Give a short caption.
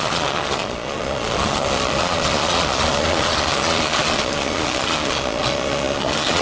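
Link-Belt excavator demolishing a brick house: its engine runs steadily with a constant whine while the bucket crunches through wood and brick, with repeated cracks, knocks and clattering debris.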